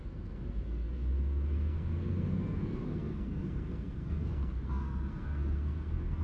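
Wind rumbling on the microphone: a steady low rumble that dips briefly a couple of times.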